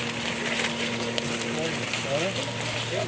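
Hazelnut branches and leaves rustling and crackling as pickers work through them by hand, over a steady low hum; women's voices talk from about one and a half seconds in.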